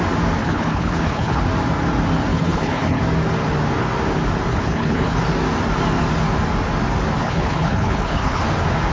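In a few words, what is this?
background noise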